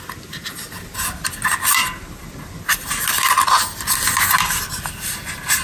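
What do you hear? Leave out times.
Orange plastic toy flying-disc launcher with its trigger squeezed, its geared mechanism giving short, loud ratcheting whirs.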